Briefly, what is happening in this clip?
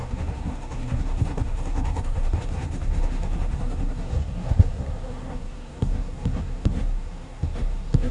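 Colored pencil scratching on drawing paper in quick, short, repeated strokes as the eyes are shaded and outlined.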